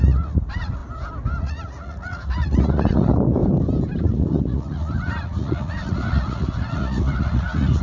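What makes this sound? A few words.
snow goose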